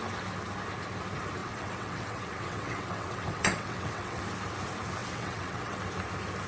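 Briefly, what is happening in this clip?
Steady low hiss of a pan of tomatoes and onions cooking in butter on a gas stove.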